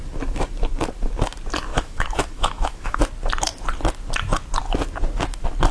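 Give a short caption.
Crunching and chewing of pink-coated strawberries: many quick, irregular crackles as the hard coating is bitten and broken, with chewing throughout.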